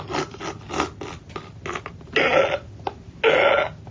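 A man's stifled, silent-wheeze laughter behind his hand: a string of short breathy huffs, then two longer breathy gasps about a second apart near the end.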